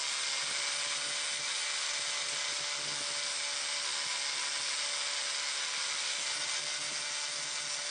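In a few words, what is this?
angle grinder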